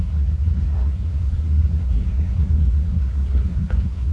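Steady low background rumble and hum, with two faint clicks near the end.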